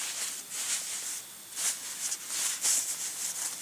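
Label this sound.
plastic rustling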